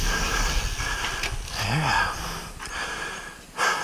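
Mountain bike rolling down a dirt trail over leaf litter, with a low rumble of trail and wind noise on the rider-mounted camera that fades as the bike slows to a stop. The rider's breathing is heard, with a short rising-and-falling vocal sound about two seconds in.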